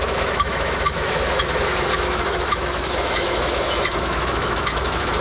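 UTB 650 tractor's diesel engine running steadily with its mounted mower working: a steady drone under a fast, continuous metallic rattle.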